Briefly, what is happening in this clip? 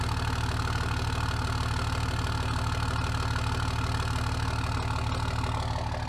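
2005 Dodge Ram 2500's 5.9-litre Cummins inline-six turbo-diesel.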